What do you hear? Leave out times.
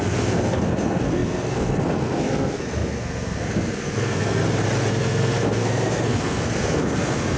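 Aprilia Caponord 1200 motorcycle's V-twin engine running at low road speed, heard from the bike, its note rising and falling with the throttle, under steady wind rush on the microphone.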